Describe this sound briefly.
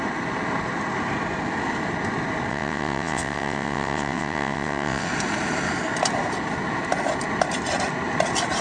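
Steady rushing noise at an even level.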